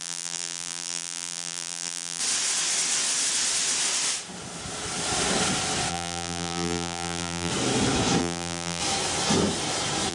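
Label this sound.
steam train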